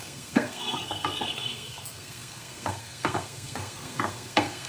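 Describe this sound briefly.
A utensil stirring leafy greens and moong dal in a pan, with irregular scrapes and taps against the pan over a faint steady sizzle of the greens cooking in their own released water.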